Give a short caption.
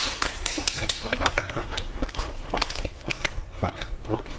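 Eggshell crackling and snapping as fingers pick it off a boiled egg: a dense, irregular run of small clicks, close to the microphone.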